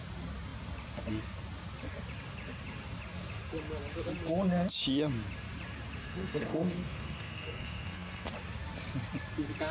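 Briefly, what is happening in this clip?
A steady, high-pitched insect chorus drones throughout.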